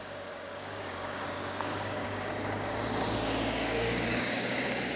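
Van towing a trailer drives over the level crossing and past close by. Its engine and tyre noise grows louder to a peak about four seconds in, as it passes.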